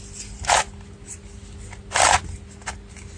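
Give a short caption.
Plastic 3x3x3 cheeseburger-printed cube being twisted by hand: a handful of sharp clicks and clacks as its layers turn.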